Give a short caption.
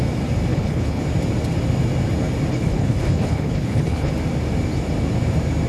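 Steady low roar of jet engines and rushing air inside the cabin of a Cayman Airways Boeing 737 in flight, heard at a window seat over the wing, with a faint steady whine above the rumble.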